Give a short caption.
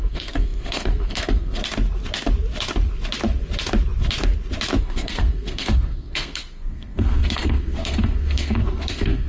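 Jump rope slapping the ground with each skip.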